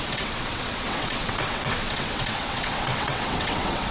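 A dozen or so faint computer mouse clicks at irregular intervals, over near silence: points being picked on screen.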